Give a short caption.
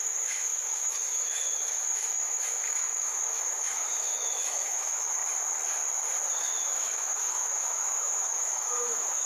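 Steady, high-pitched drone of a rain-forest insect chorus.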